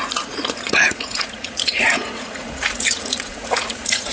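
Close-miked wet eating sounds: chewing and lip smacks in irregular clicks, with fingers pinching and squishing soft dough.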